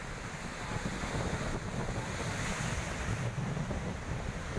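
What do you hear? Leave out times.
Heavy sea surf breaking and washing over rocks, with wind buffeting the microphone as a steady low rumble.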